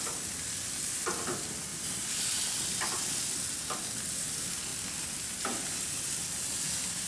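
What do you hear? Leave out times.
Black grouper fillets sizzling on a very hot grill, a steady high hiss, with about five short scrapes or clicks of a utensil on the grate as the fish is flipped.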